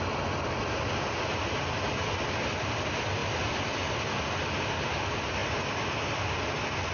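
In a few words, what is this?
jet engine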